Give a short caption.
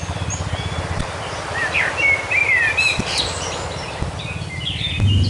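Birds chirping again and again, with a few sharp clicks.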